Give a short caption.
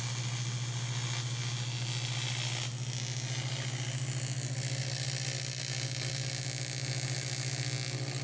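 TIG welding arc on a metal tube: a steady low hum.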